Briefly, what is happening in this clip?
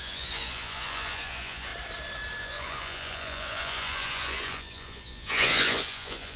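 Scale RC crawler trucks driving along a muddy trail, their small electric motors and geared drivetrains whining as the tyres squelch and crunch through mud and roots.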